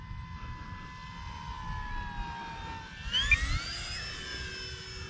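Electric brushless motor and propeller of an E-flite Air Tractor 1.5m RC plane whining in flight, its pitch slowly sinking. About three seconds in, the whine jumps sharply higher and louder, with a brief low rumble of wind on the microphone, then holds at the higher pitch.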